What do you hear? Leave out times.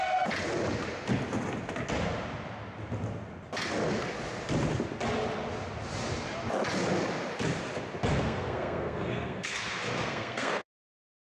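Skateboard rolling on a concrete floor, with repeated clacks and thuds of the board popping and landing.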